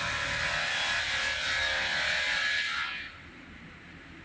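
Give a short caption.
Industrial multi-blade rip saws sawing logs into square timber: a loud, continuous high whine over dense sawing noise.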